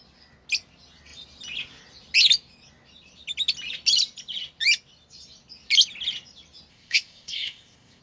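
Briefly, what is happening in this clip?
Rosy-faced lovebirds chirping: short, sharp, high chirps at an irregular pace, sometimes several in quick succession.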